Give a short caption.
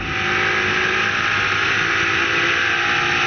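Onboard sound of an open-cockpit prototype racing car at race pace, its engine pulling hard with the pitch repeatedly climbing and falling as it runs through the gears.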